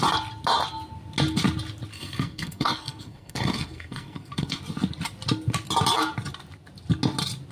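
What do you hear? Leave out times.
Hands rubbing raw katla fish pieces with turmeric, salt and oil in a stainless steel bowl: irregular clinks, knocks and scrapes of fish and fingers against the metal.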